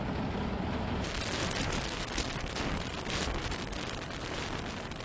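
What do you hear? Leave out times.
Road noise from a Ford F-150 Lightning prototype pickup. First comes a heavy, low tyre and suspension rumble heard close to a front wheel.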